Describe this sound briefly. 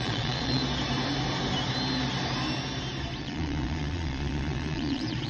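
Creality Ender 3 Pro 3D printer printing: a steady hum from its cooling fans, with the stepper motors whining in short tones that rise and fall in pitch as the print head moves back and forth.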